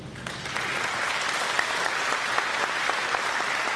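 Audience applauding, the clapping starting about half a second in and holding steady.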